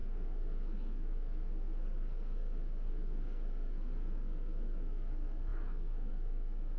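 Steady low rumble of a moving double-decker bus, its engine and road noise heard from inside the cabin.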